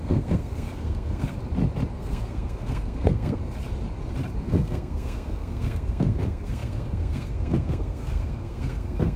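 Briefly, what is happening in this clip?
Car cabin noise while driving on a snow-covered road: a steady low rumble.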